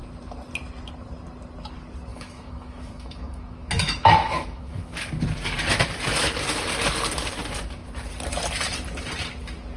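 Cooking sounds at a pot of ramen: one sharp knock of kitchenware about four seconds in, the loudest sound, then a few seconds of soft patter and rustle as beaten egg and chopped spring onion go into the broth.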